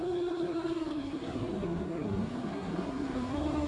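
FPV quadcopter's electric motors and propellers whining, several close pitches together; the whine drops in pitch about a second in as the throttle comes off, then climbs back up near the end.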